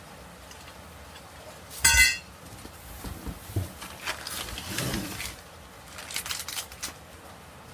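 Metal rack tubes clanking together once, loud and ringing, about two seconds in. Then scattered lighter knocks and rustling as parts and the cardboard box are handled.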